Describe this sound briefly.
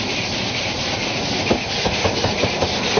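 Narrow-gauge steam locomotive 99 1782-4 running past close by, with a steady rumble of wheels and running gear.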